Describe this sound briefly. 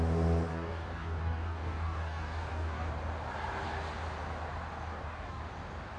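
Steady low rumble of road traffic, rising and falling as vehicles pass.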